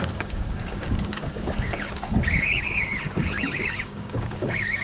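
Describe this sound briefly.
Wind buffeting the microphone and water lapping around a small fishing boat on the water, with a faint steady hum underneath.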